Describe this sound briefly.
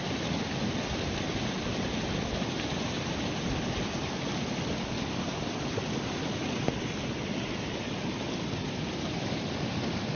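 Wind buffeting the microphone: a steady rushing noise with a gusty low rumble.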